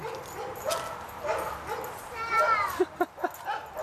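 A dog giving a run of short yips, then a falling whine about halfway through.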